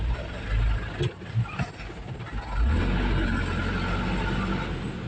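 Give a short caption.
Vehicle engine running, heard from inside the cab while driving over a rough dirt road.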